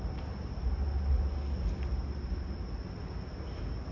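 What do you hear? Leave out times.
A steady high-pitched tone, like an insect trill or an electrical whine, runs unbroken over a low rumble of room noise, with two faint ticks.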